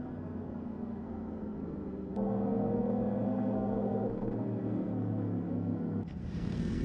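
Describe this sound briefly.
Sport motorcycle engine heard from on board while riding, held at steady revs in long stretches, with its pitch changing abruptly several times.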